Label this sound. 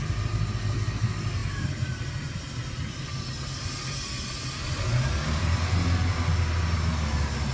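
boat engine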